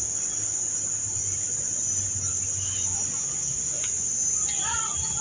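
A steady, high-pitched insect chorus of tree-dwelling insects such as cicadas or crickets, buzzing without a break.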